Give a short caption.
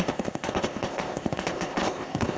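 Aerial fireworks going off.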